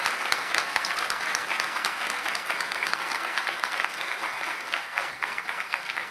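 Large audience applauding steadily, the clapping slowly thinning out toward the end.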